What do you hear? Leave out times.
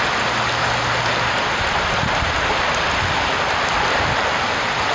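Small waves lapping and washing in over a shallow shore: a steady, even wash of water.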